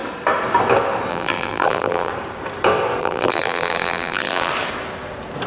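Metal hydraulic hose couplers clinking and knocking as the hoses are handled, wrapped up and stowed: irregular sharp metallic clinks, some ringing briefly.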